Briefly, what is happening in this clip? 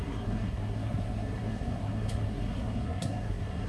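Bombardier Traxx BR186 electric locomotive rolling slowly while shunting, heard from the cab: a steady low running rumble with a faint steady hum.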